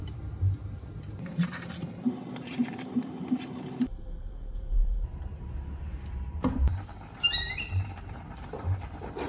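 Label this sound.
running water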